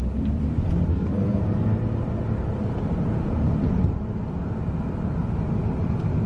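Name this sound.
rumble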